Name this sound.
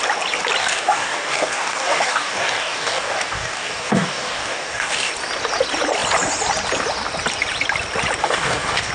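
river water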